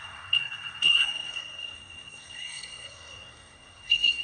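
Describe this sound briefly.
A colony of Bell Miners (bellbirds) giving their ringing, bell-like 'tink' calls over and over, many birds overlapping into a windchime-like chorus.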